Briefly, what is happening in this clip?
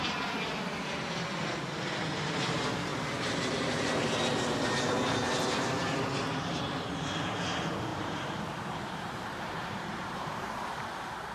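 Airliners flying low overhead.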